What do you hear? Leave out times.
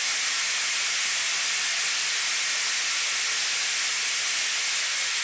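An electric drill driving the blade of a homemade plastic-drum blender, crushing coarse dry dog food into small pieces.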